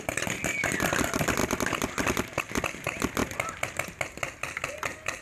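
Paintball markers firing rapidly, several sharp pops a second, uneven in spacing and loudness.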